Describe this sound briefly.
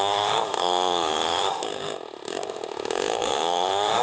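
Home-built chainsaw ripping lengthwise through a log under full load.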